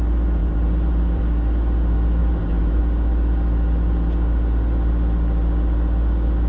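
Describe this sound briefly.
An engine idling at a constant speed, loud and close, with no changes in revs.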